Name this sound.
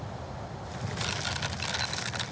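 bubble wrap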